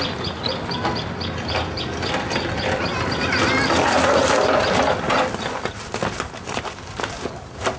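Outdoor rural ambience with chickens clucking and birds calling in the background. A few sharp clicks or knocks come in the last few seconds.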